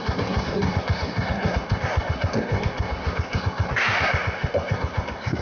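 Honda TMX Supremo's single-cylinder four-stroke engine idling through its stock muffler, an engine that has gone four years without a tune-up. It gives a steady, rapid putter of exhaust pulses. A brief hiss comes about three and a half seconds in, and the pulses grow louder near the end.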